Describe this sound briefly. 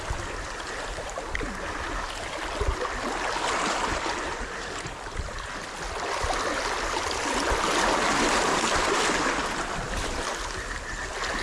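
Sea waves washing against shoreline rocks.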